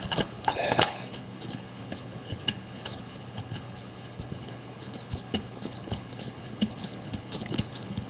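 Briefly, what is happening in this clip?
Socket wrench on an extension threading in splash-shield bolts: scattered metallic clicks and clinks of the socket and bolt.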